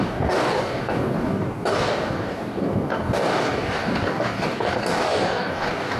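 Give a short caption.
Distant fireworks going off in a rapid, overlapping string of bangs and crackles, each echoing after it.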